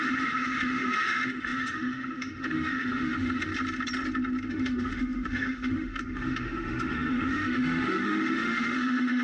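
Rally car engine at high revs on a gravel stage, heard from inside the cabin, with a rattle of gravel striking the underbody. The engine note drops about one and a half seconds in and again around six seconds, then rises steadily near the end as the car accelerates.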